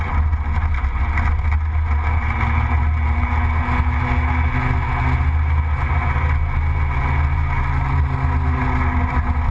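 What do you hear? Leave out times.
Gilera Runner 180 scooter engine running at road speed, its pitch rising and falling gently with the throttle, under a steady low rumble of wind on the microphone.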